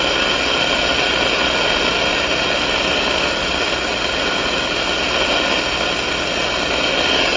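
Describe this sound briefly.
Radio receiver giving out static: a steady hiss with faint humming tones.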